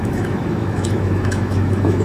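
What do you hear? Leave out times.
Metal spoon and fork clinking against a ceramic bowl while eating noodles: a few sharp, scattered clinks.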